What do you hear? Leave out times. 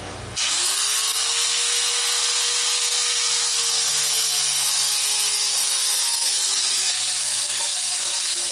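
Angle grinder starting up and cutting through a forged spring-steel rail clip: a steady high motor whine over harsh, hissing metal-cutting noise.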